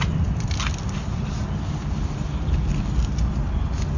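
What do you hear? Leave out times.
Canopy sidewall fabric rustling and scraping as it is pressed against the tent leg and its Velcro strips fastened, with a few short crackles and rasps scattered through, over a steady low rumble.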